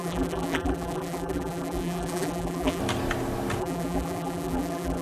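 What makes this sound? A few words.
computer keyboard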